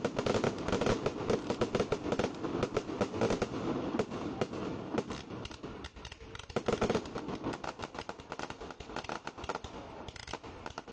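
Fireworks going off in rapid succession: a dense string of bangs and crackles from shells and ground fountains, easing briefly about six seconds in, surging again, then thinning out.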